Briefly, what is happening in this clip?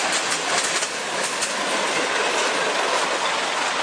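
Freight train hauled by an electric locomotive rolling past close by: a continuous heavy rumble and rattle of wagon wheels with rapid clacks over the rail joints.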